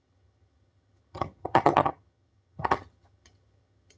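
Hand shears snipping through wooden craft sticks: a quick cluster of sharp wooden cracks about one and a half seconds in, then one more near three seconds.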